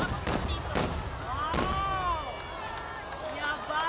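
Aerial firework shells bursting overhead: four sharp booms in the first two seconds, each with a lingering low rumble, which dies down toward the end.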